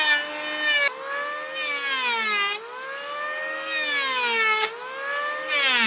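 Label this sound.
electric planer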